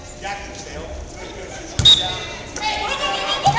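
A single loud smack of a basketball on a hardwood gym floor about one and a half seconds in, with a low thud and a brief high ring, over the chatter of voices in a gymnasium. The voices grow louder near the end.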